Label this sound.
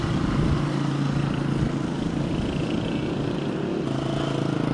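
engine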